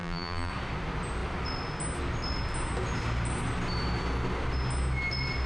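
Short, high ringing tones at scattered pitches, one after another, over a steady low rumble of background noise.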